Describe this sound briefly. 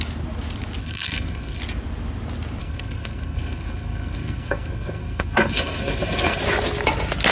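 Rustling, crinkling handling sounds.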